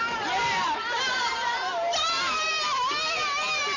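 A group of children shouting and cheering together at close range, many high voices overlapping without a break.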